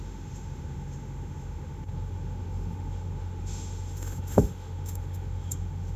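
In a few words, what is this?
bird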